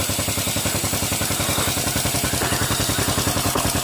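A small engine idling steadily, heard faintly as a rapid, even pulse, with a light click near the end.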